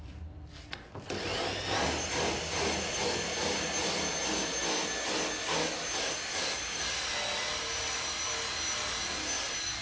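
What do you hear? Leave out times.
Small handheld power buffer with a yellow foam pad polishing the paint of a Corvette quarter panel.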